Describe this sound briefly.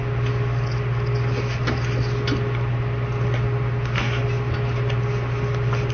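Small clicks and rustles of a hand fitting a plastic PTO switch and its wiring connector into a metal bracket.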